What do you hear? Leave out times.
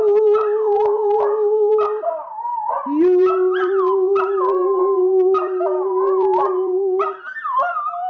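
A miniature schnauzer howling.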